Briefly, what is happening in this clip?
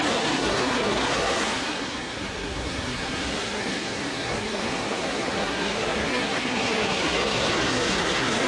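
Sea surf breaking on a beach: a steady rushing wash of waves.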